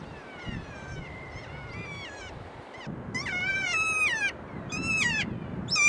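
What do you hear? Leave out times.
Kea calling.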